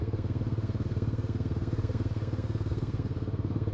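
The engine of a homemade vehicle runs steadily with a fast, even putter and a strong low hum, heard from the driver's seat.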